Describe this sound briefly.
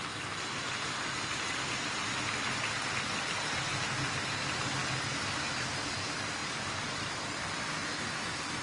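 Tri-ang Hornby 00-gauge model trains running on the layout: the steady rolling rattle of the freight wagons' wheels on the track, including over points and diamond crossings.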